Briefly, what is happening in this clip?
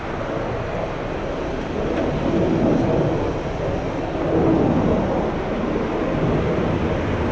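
Jet engine noise from a Boeing 777-300ER's GE90 turbofans on final approach to landing.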